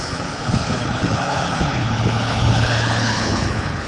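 Heavy truck's diesel engine running as the truck drives away, settling into a steady low drone partway through.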